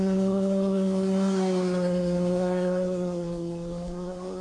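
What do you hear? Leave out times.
Sport motorcycle engine held at steady high revs.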